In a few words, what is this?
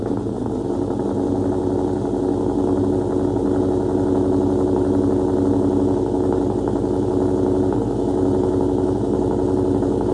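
car engine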